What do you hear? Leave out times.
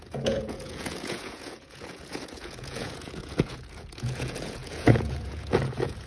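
A clear plastic bag crinkling steadily as it is handled and pulled open around a boxful of jewellery, with a few sharp knocks.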